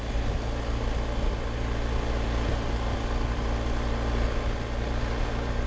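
BMW R1250 GS's 1254 cc boxer-twin engine running steadily at a constant cruise of about 48 mph, heard from a helmet-mounted camera over a steady rush of wind. There is no change in revs.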